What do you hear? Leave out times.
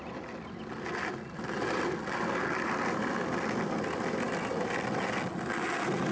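Skateboard wheels rolling on rough asphalt, growing louder as the board comes up to and passes close by.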